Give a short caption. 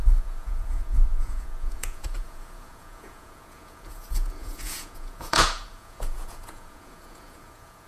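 Wax crayon scribbling rapidly back and forth on paper while colouring in a large area, in two spells with a quiet pause in between.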